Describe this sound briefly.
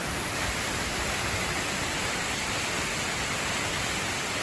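Waterfall of two streams pouring into a pool, making a steady, even rush of water.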